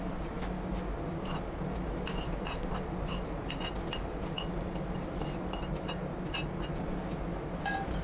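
Light clinks and scrapes of a metal spoon on a ceramic plate as ground spices are scraped off into a glass mixing bowl, in scattered small ticks.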